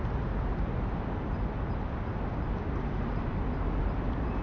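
Footsteps on stone paving, faint irregular ticks over a steady hum of city traffic.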